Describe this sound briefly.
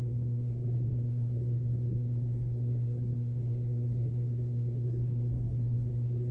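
A steady low hum that holds the same pitch and level throughout.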